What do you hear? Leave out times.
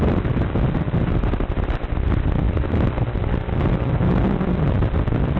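Small ducted FPV quadcopter's brushless motors and propellers buzzing loudly as it flies, heard from the drone's own onboard microphone, the pitch swelling up and down several times as the throttle is worked.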